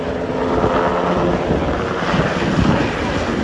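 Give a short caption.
H-60-type military helicopter flying a display pass.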